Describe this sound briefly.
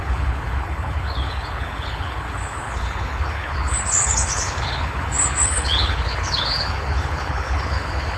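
Small songbirds chirping and singing in short, repeated high phrases over a steady low rumble.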